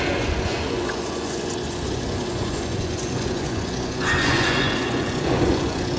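Steady mechanical hum and background noise of a railway works, with a louder rushing noise joining about three and a half seconds in.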